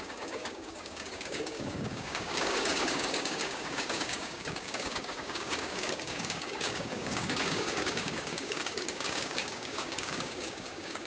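A loft full of domestic pigeons cooing continuously, many birds at once.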